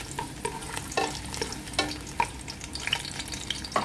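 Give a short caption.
Chopped onion frying in hot oil in a pan: a steady sizzle with sharp, irregular crackles and pops.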